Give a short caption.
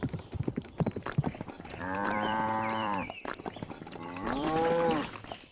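Cattle mooing.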